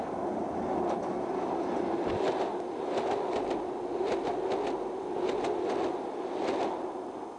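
Train passing over a railway bridge directly overhead: a loud steady rumble with a hum, and from about two seconds in, clacks of the wheels over rail joints coming in groups. It fades away just before the end.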